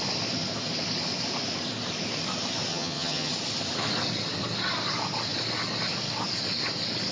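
Compressed-air paint spray gun spraying epoxy primer onto bare frame metal: one steady, high hiss of air and atomised paint that never lets up.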